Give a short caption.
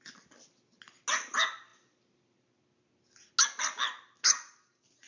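French bulldog puppy barking in excited play.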